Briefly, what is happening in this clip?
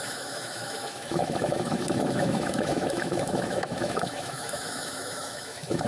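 Scuba diver breathing through a regulator underwater: a short hiss on each inhale.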